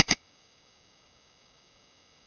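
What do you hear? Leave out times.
Computer mouse button clicks.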